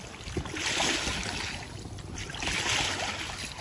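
Oars of an inflatable rowing boat dipping and pulling through choppy river water, with splashing and rushing water swelling about once every two seconds in time with the strokes.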